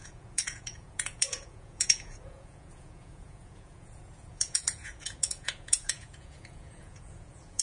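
Metal spoon scraping and clinking against a small ceramic bowl while mustard is scooped out: sharp clinks in two clusters, one at the start and one about four and a half seconds in, with a single tap near the end.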